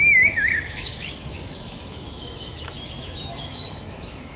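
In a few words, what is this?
blackbird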